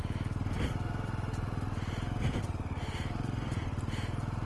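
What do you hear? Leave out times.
Jawa 42 motorcycle's single-cylinder engine running steadily under way on a rough off-road track, with crunching and scraping from the tyres on loose stones and sand.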